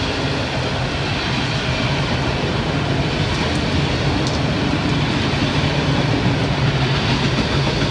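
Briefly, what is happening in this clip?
Loaded autorack freight cars rolling past close by: steel wheels rumbling and clattering over the rail joints, with faint high wheel squeal.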